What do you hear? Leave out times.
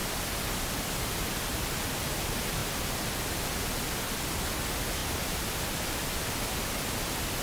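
Loud, steady hiss of static noise that spreads evenly from low to high pitch and does not change.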